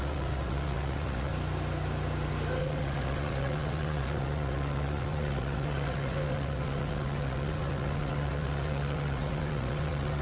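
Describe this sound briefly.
Hud-Son Oscar 336 portable bandsaw mill's gas engine running steadily.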